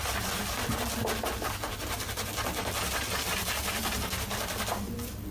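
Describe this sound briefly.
Boar-bristle shaving brush scrubbing and swirling shaving lather on a stubbled face, a steady wet crackling with a few short breaks as the brush is lifted and moved.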